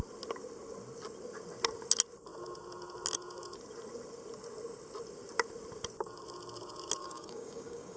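Underwater ambience picked up by a camera during a reef dive: a steady low hum and hiss with scattered sharp clicks and crackling. It starts abruptly just after the opening.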